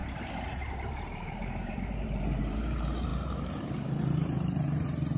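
Intercity coach's engine rumbling as it passes close by, followed about three and a half seconds in by motorcycle engines approaching and growing louder.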